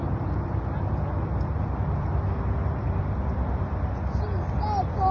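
Canada geese calling: a few short, arched honks in quick succession near the end, over a steady low rumble.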